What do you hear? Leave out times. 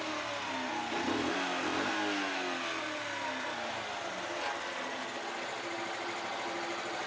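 A few knocks and clatters.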